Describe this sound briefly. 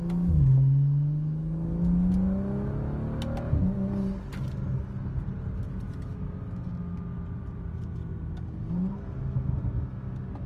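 BMW 335i's turbocharged N55 inline-six with a catless downpipe and muffler delete, heard inside the cabin, accelerating hard with the pitch climbing through two quick upshifts.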